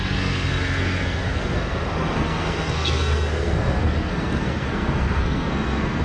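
Road traffic: a motor vehicle's engine running with a steady low hum that grows stronger near the end as it comes closer.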